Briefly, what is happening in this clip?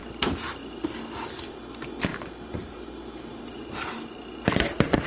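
Sliced tomato and onion dropped into a plastic mixing bowl: irregular soft knocks and clatter, over a steady low hum.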